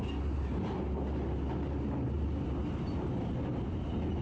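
Diesel engine of a heavy container truck running close by as it rolls slowly over a steel-grate ferry ramp, a steady low rumble.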